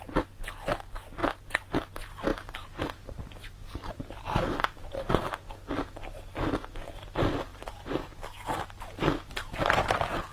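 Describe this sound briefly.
Close-miked biting and crunching of frost-covered purple frozen cubes, a dense run of crisp, irregular crackles and snaps as they are chewed.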